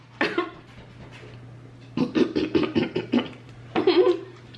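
Short bursts of indistinct talking and vocal exclamations, over a steady low hum.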